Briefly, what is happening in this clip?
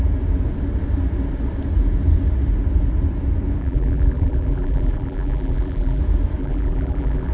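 Low, steady road and engine rumble of a car driving on a wet road, heard from inside the cabin.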